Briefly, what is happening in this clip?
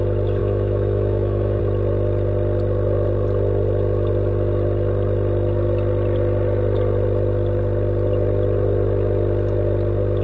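Steady machine hum with a strong low tone, picked up by a microphone underwater in an aquaponics fish tank, with a few faint ticks scattered through it.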